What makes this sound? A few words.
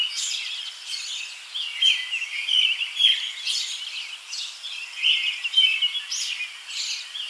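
songbird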